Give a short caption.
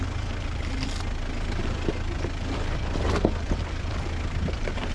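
A 4x4 off-road vehicle driving, its engine running low and steady, with a few sharp knocks and rattles along the way.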